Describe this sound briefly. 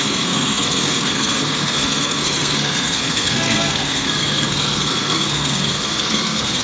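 Large toilet-paper roll cutting machine running: a steady, continuous mechanical noise with a constant high whine.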